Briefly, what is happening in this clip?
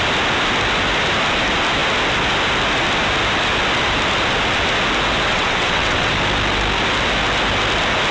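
Loud, steady hiss of static, the empty audio channel of an analog FPV video receiver's recording, unchanging throughout.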